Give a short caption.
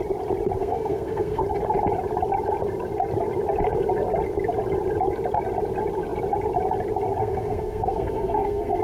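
Water in a live-fish tank heard underwater: a steady bubbling, gurgling drone.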